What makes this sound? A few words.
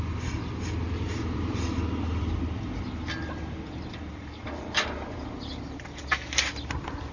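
rumble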